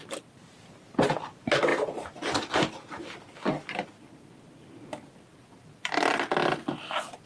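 Close-miked handling of unboxing packaging, a clear plastic bag and the cardboard camera box: scattered short crinkles and light taps, then a longer rustle about five and a half seconds in.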